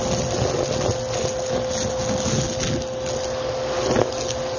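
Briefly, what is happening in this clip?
Vacuum cleaner running with a steady whine as its hose nozzle sucks confetti, glitter and paper scraps off carpet.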